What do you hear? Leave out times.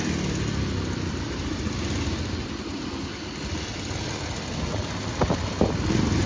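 Motorcycle engine running as the bike rides along a road, with a steady rush of wind noise over it.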